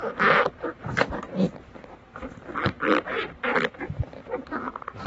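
Metal clip nuts being worked onto the edge of a plastic seat shell by hand: a faint, irregular string of short scrapes and clicks.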